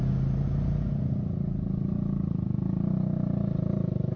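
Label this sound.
vehicle engine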